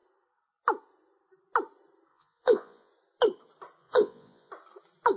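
Watercock (cúm núm) calling from a lure recording: a steady series of short, sharp notes, each falling in pitch, a little under one a second. From about halfway on, fainter notes come in between the loud ones.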